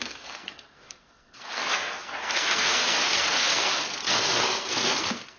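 Sheets of newsprint packing paper being crumpled and stuffed into a cardboard box: a dense crinkling rustle, brief at first, then loud and continuous from about one and a half seconds in until it tails off near the end.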